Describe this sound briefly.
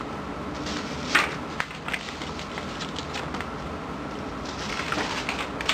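Sheets of paper rustling and crackling in short, scattered bursts as a stack of handheld signs is handled, over a steady room hiss.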